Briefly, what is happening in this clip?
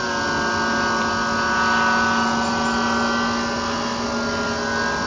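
Motor and propeller of a small radio-controlled foam model plane in flight, a faint steady whine.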